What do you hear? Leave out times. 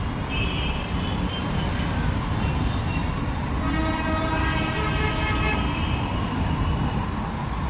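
Busy street traffic rumbling, with a couple of vehicle horns sounding.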